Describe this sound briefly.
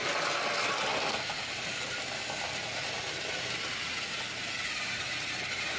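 A small motor running steadily with a constant low hum.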